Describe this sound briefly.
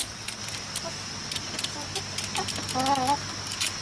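Hens clucking and giving short warbling calls, with many sharp little clicks, typical of beaks pecking at nipple drinkers, over a steady low hum.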